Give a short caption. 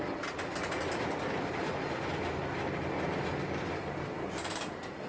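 Preserved Rotterdam tram 522 with its trailer running on street track, heard from inside: a steady rumble and rattle of the car body and wheels on the rails. A few sharp clicks sound along the way.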